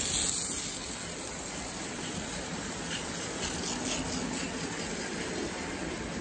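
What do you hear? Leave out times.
Lionel postwar O gauge steam locomotive and freight cars running on three-rail tubular track: a steady rolling rumble and hiss.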